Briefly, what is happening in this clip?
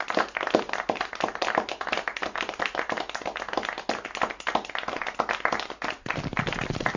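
Audience applause.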